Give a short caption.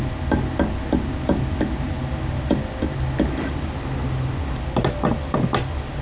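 Light irregular clicks and taps from a Volvo TD04HL-15G turbocharger's compressor wheel and shaft being spun and rocked by hand to check for shaft play.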